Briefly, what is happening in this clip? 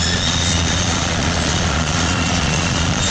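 Diesel locomotive hauling a passenger train as it approaches, its engine rumbling steadily and growing slightly louder.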